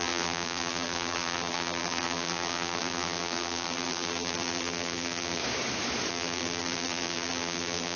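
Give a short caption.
Small mountain stream cascading over rocks in a little waterfall: a steady rushing of water.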